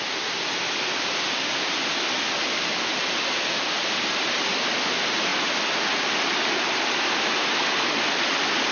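Waterfall cascading into a rocky pool: a steady, dense rush of falling water.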